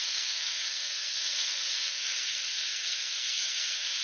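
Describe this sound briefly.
Coated walleye fillets sizzling steadily as they pan-fry in oil in a skillet, with scattered clicks of metal tongs against the pan as they are turned.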